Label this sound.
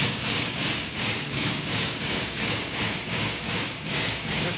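saw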